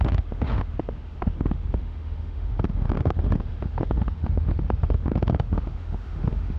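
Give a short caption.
Hero Hunk motorcycle's single-cylinder engine running on the move, heavily buffeted by wind on the microphone.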